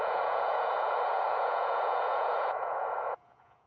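Loud, steady static hiss from an Icom ID-4100 amateur radio's speaker as it receives the satellite downlink. It lasts about three seconds, then cuts off suddenly to a faint hiss.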